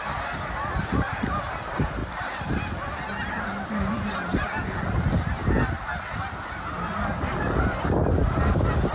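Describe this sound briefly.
A huge mixed flock of snow geese and Canada geese calling, a dense, unbroken clamour of many honks.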